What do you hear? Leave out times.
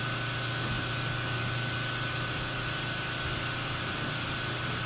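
Steady hiss with a low hum and a thin, steady high-pitched whine, with no distinct events.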